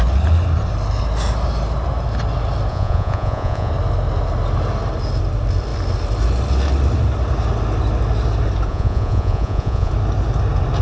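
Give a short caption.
Solid-axle-swapped Toyota 4Runner's engine rumbling low and steady as the truck crawls over granite boulders.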